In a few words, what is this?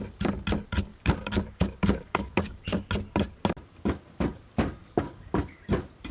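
mortar and pestle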